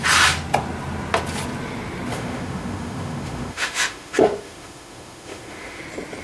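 One-handed bar clamps being squeezed and set against an MDF box, giving a few sharp clicks and knocks, the loudest about four seconds in, over a low steady hum that stops about three and a half seconds in.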